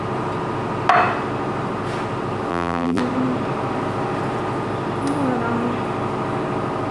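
One sharp clink of kitchenware about half a second in, with a short ring, over a steady mechanical hum.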